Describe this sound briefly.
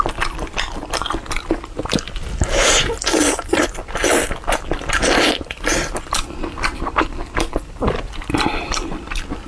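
Close-miked eating of braised beef knee (niu wo gu): biting, tearing and chewing the meat, with many irregular sharp, wet clicks and smacks.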